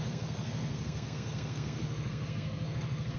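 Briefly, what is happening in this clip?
Small vehicle's engine running steadily, heard from inside the cab, over an even hiss of heavy rain and wet tyres on a flooded road.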